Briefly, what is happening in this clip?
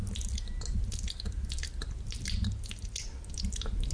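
Close-miked wet mouth sounds: spitty lip smacks and tongue clicks in an irregular run of short pops.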